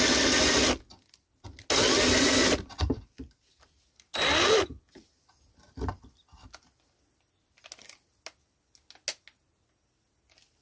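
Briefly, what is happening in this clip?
Black & Decker 20V cordless drill driving a 40 mm metal hole saw into a wooden board in three bursts.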